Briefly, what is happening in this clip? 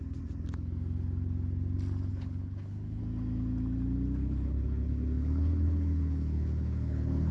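Off-road Jeep engine working under load on a rock climb.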